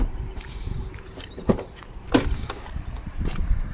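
A car door of a 1989 Honda Legend sedan shutting with a thud just after the start, followed by a few lighter clicks and knocks of door handling.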